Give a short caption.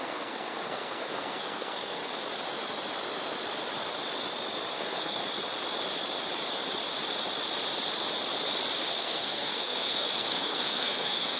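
Steady rushing of running water.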